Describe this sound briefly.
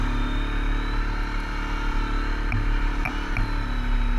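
Arctic Cat 550 ATV on Tiger Tracks snow tracks running across snow, its engine note rising and falling with the throttle.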